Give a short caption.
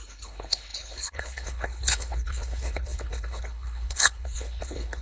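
A macaque chewing crunchy fruit.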